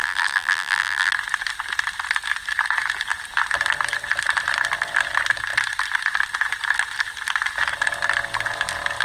Wonderful aquatic sounds in this bay. You can hear the creaking of the ferry gently moving by the wharf, and occasionally thunder of the trains on the tracks which is just behind the bay. There is a hissing sound, more so in the right hydrophone, which is not coming from the mics (I had them at equal gain and also the hydrophone hiss doesn't sound like this), I'm not sure what it is.
Cronulla NSW, Australia, 24 September 2014, 19:30